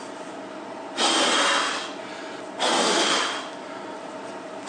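A person blowing hard three times, each blow under a second long with a sharp start and a fading tail, to clear sawdust from freshly carved letters in a board.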